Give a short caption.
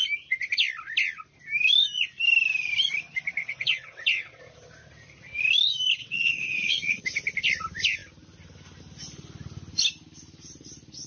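Oriental magpie-robin (kacer, the pied 'poci' form) singing, full of mimicked notes from other birds.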